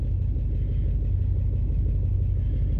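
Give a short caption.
Chevrolet Impala SS's LS4 V8 running with a low exhaust rumble as the car is driven slowly, the engine note swelling and easing a little with the throttle.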